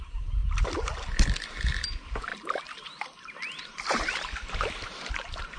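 A hooked white bass being reeled in and landed on light line: water splashing and sloshing, with scattered clicks and knocks from the tackle and handling.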